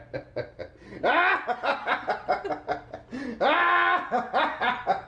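Two people laughing: quick runs of giggles and chuckles, with two loud, high-pitched squeals of laughter about a second in and about three and a half seconds in.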